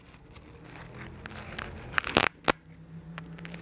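Crinkling and rustling from hands handling a small glitter-foam toy, with a few sharp clicks or crackles a little over two seconds in.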